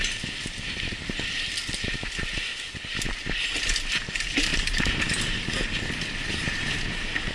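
Mountain bike ridden along a dirt singletrack: tyres running over dirt and leaf litter while the bike rattles and clatters with many small knocks over bumps and roots, with one hard knock near the end.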